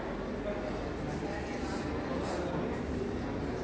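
Indistinct background chatter of people in a large indoor hall, over a steady low rumble.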